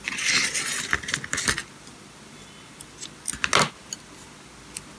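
White cotton yarn and a metal crochet hook being handled: a soft rustle with a few small clicks for the first second and a half, then one sharp click a little before four seconds in.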